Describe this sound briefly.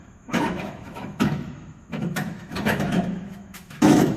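Irregular knocks and thumps on a Chevrolet Express van's sheet-metal cargo door as it is handled and worked on, with a ringing after the loudest hits.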